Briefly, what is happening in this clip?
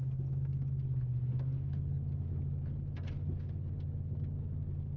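Chevy Silverado pickup's engine and exhaust droning steadily, heard from inside the cab.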